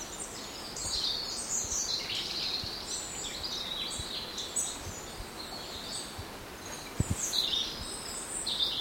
Birds in the valley
Birds singing in the valley of Aiguebrun.